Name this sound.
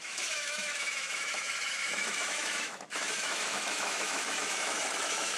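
electric motor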